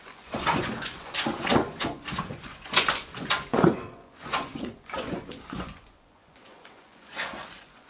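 Firewood being handled and stacked by hand: split sticks and logs set down with a run of wooden knocks and clatters, a short lull about six seconds in, then dry twigs being laid on top.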